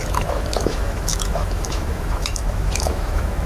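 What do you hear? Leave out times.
Close-miked chewing and mouth sounds of a man eating rice and spinach saag by hand, with frequent sharp, irregular smacking clicks over a steady low hum.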